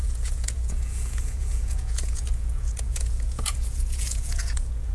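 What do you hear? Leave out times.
Steady low hum throughout, with scattered light clicks and taps as gloved hands and a plastic prying tool work the CPU fan's small wire connector loose on a laptop motherboard.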